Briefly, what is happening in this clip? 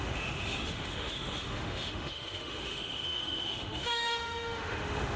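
Diesel locomotive approaching with a steady low engine rumble, sounding its horn repeatedly as it comes.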